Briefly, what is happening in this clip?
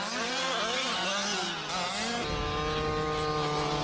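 Several fifth-scale gas-powered RC off-road trucks and buggies racing, their small two-stroke engines revving up and down over one another.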